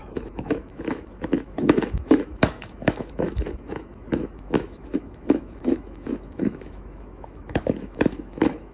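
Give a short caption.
Edible chalk being bitten and chewed close to the mic.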